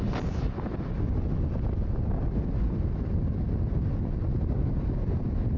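Loud, steady wind buffeting the microphone of a vehicle moving along a road, with the rumble of travel beneath it.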